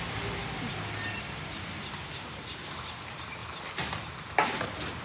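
Outdoor street ambience with a refuse truck's engine running low, fading after about a second, and faint bird chirps. Near the end come a couple of sharp knocks as wheelie bins are handled at the truck.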